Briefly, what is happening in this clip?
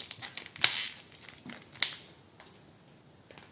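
Hands handling small plastic tubs of scented wax and paper packaging: soft rustling and crinkling with a few sharp clicks.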